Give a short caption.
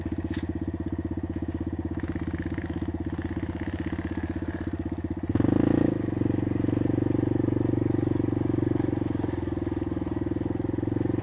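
Small ATV engine running steadily while riding a trail, with two louder stretches as the throttle opens.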